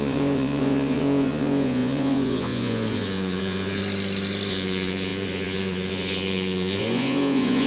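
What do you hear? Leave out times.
2009 Lamborghini Murciélago's V12 on an aftermarket exhaust, idling.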